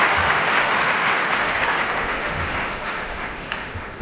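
Large audience applauding, the clapping fading away gradually until it has nearly died out near the end.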